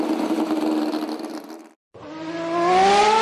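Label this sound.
car engine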